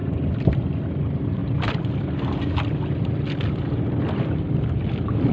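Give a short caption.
A boat's engine running steadily, with a few sharp knocks over it.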